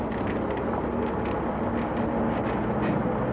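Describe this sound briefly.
DAF 2800 lorry's diesel engine running steadily at low revs as the tractor unit slowly hauls a heavily laden low-loader trailer round a tight turn.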